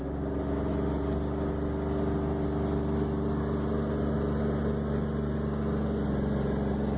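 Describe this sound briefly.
Engine of a vehicle driving slowly across sand, heard from inside the cab as a steady drone with a few brief dips.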